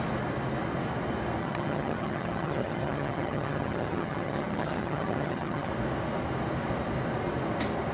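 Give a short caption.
Steady rushing noise of a glassblowing studio's gas furnace and glory-hole burners, even in level throughout, with a few faint light clicks.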